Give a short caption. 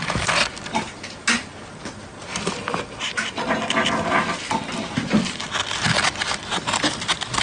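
Pet hedgehogs scrabbling and digging in a tray of pellet litter: irregular bursts of rustling and scratching with small clicks.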